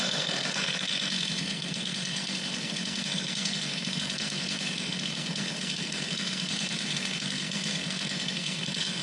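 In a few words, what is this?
chainsaw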